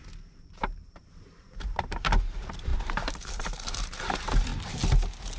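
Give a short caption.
Irregular rustling and crinkling, with scattered sharp clicks and low bumps.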